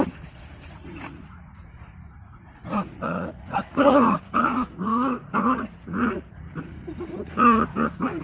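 Puppies play-fighting, growling and yapping: a short burst at the start, then after a pause a quick string of short growls and yaps from about two and a half seconds in.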